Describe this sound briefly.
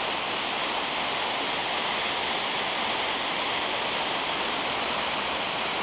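Mitarai Falls, a three-tiered waterfall about 25 m high, pouring into a gorge: a steady, loud rush of falling water.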